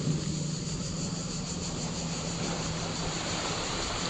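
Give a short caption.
Small sea waves lapping and breaking on a sandy shore.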